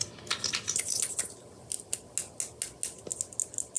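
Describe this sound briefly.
Small capped stick-shaped object fiddled with in the fingers.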